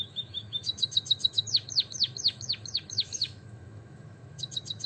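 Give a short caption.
White-headed munia singing: scattered single high chirps.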